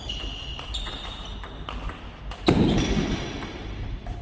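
Table tennis ball being struck by rubber-faced bats and bouncing on the table during a rally: a series of sharp clicks, with two louder hits about three seconds apart, echoing in a large hall.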